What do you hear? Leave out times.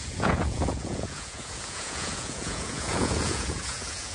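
Wind buffeting the microphone of a rider moving fast downhill, under the steady hiss and scrape of skis or snowboard edges on groomed snow.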